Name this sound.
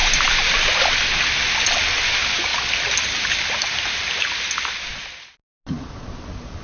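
trickling water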